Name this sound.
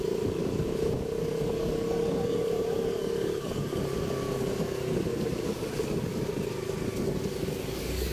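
motorcycle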